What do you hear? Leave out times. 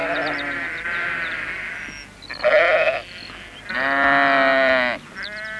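Sheep bleating over and over.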